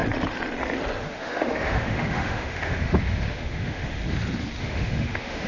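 Wind rushing over the microphone and the tyres of a hardtail mountain bike rolling fast down a dirt trail, with scattered clicks and rattles from the bike.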